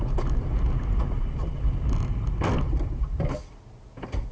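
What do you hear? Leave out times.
Car cabin noise while driving on a slushy road: a steady low rumble from the engine and tyres.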